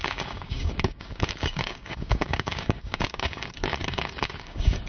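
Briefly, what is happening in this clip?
Blocks of gym chalk (magnesium carbonate) crushed and broken apart in the hands, a dense, continuous run of dry crunches and crackles.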